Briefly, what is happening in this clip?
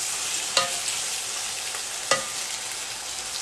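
Marinated chicken wings sizzling as they fry in hot oil in a pan, with a steady hiss. Metal tongs click against the pan now and then as the wings are turned.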